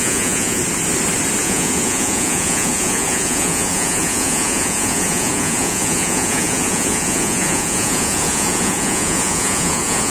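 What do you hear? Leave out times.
Tractor-driven maize thresher running steadily: a loud, even mechanical rush with a constant high hiss, and no change in speed.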